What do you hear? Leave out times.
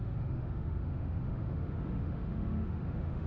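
Motorbike riding along a road: a steady engine hum under continuous road and wind noise.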